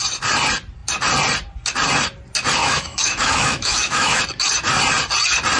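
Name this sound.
chainsaw file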